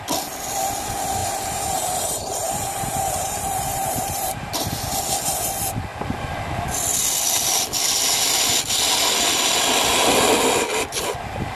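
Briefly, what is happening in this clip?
Homemade wood lathe spinning a wooden bowl blank while a hand-held chisel cuts into it: a steady scraping, rasping sound of the tool on the turning wood over a steady hum from the lathe. The cutting lets up briefly a few times as the tool comes off the wood.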